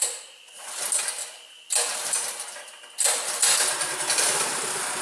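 Predator 212 single-cylinder four-stroke engine on a minibike being pull-started: several short pulls on the recoil, catching about three seconds in and then running steadily.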